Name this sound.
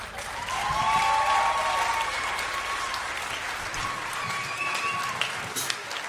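audience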